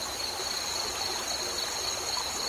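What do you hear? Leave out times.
A chorus of crickets trilling steadily in two continuous high-pitched bands, over the gentle flowing and rippling of a river.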